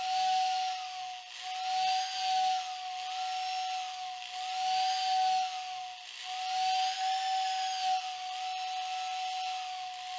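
A Lionel WS-75 pre-war motor-driven toy train whistle sounds one steady whistle tone over a loud whir from its electric motor, with higher overtones wavering up and down every second or so. The motor noise is typical of its old motor with worn bearings, but the whistle tone predominates.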